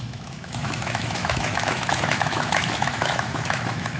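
Audience applauding: clapping starts a little under a second in and carries on steadily.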